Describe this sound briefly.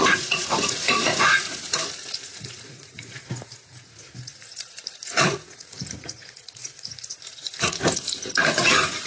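A metal ladle scraping and clanking against the sides of an aluminium pressure cooker as potatoes, onions and chilli are stirred while they fry in oil, with a sizzle underneath.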